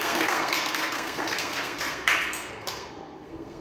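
A small audience clapping, a dense patter of claps that fades out after about three seconds.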